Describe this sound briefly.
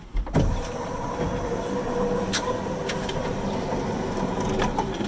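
Wheelchair van's powered fold-out ramp deploying: a couple of clicks.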